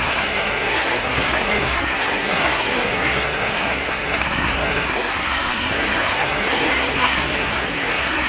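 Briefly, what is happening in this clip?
Water rushing and splashing along the bow of a Tayana 55 sailboat under way, with wind on the microphone and a steady low hum underneath.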